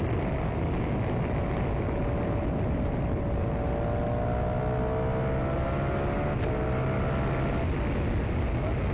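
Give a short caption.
Ducati V4 Pikes Peak motorcycle's V4 engine under way, its note climbing and dropping back several times as the rider accelerates and shifts. It is heard under loud, steady wind rush on the microphone.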